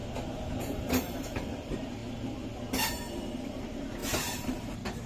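Indian Railways passenger coach running along the track, heard from its open doorway: a steady rumble from the wheels and running gear, with a few sharp metallic clanks from the wheels on the rails.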